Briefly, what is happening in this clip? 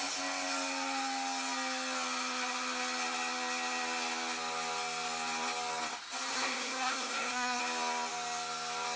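Stayer AGR24 large angle grinder with a 3 mm abrasive disc grinding fire scale off the surface of a Damascus steel billet: a steady high whine over a grinding hiss.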